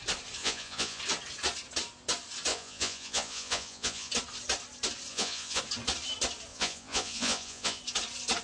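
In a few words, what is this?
spoon and bowl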